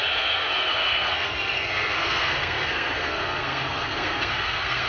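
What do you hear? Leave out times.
Boeing C-17 Globemaster III's four turbofan jet engines as the aircraft passes low on landing approach.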